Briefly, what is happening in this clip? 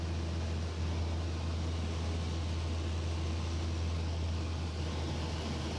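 Cessna light aircraft's piston engine and propeller droning steadily in cruise, heard from inside the cabin, with a constant rush of airflow.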